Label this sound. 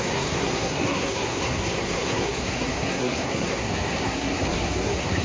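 river water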